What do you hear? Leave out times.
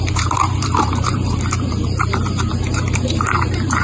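American Cocker Spaniel eating dry kibble from a bowl: irregular crunching chews and clicks, with a few louder clicks now and then.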